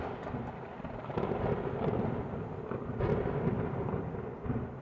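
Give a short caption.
Thunderstorm: rolling thunder over steady rain.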